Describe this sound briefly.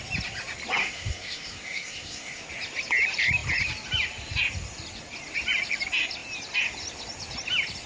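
Birds chirping and calling, many short notes scattered throughout, over quiet open-air ambience with a few brief low rumbles on the microphone.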